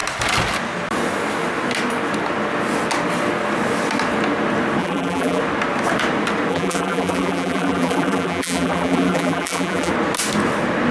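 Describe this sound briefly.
Plastic back cover of a Samsung Galaxy Tab 3 being pressed onto the tablet, its clips snapping into place one after another. About a dozen sharp clicks at uneven intervals.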